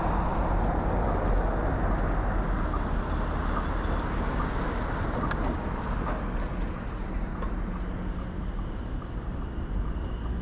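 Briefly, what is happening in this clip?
Steady road traffic heard from a moving bicycle, with wind rumbling on the microphone.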